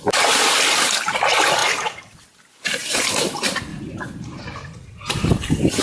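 Water splashing and sloshing in two spells, the second and loudest about four and a half to five and a half seconds in: a big carp of about 22.5 kg thrashing in an inflatable floating cradle in shallow water.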